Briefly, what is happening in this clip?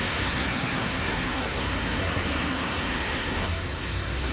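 Buses and other road traffic in a city street.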